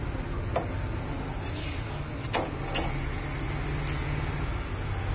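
A paratha being turned on a flat griddle (tawa): a few short taps and clicks, the loudest two about two seconds in, over a steady low hum.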